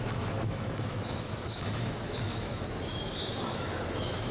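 A basketball bouncing on a hardwood court, a few knocks about a second apart, with short high squeaks of sneakers on the floor.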